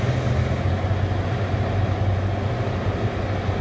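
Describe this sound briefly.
Liebherr 964 crawler excavator's diesel engine running steadily as the machine slews its upper structure and moves its boom.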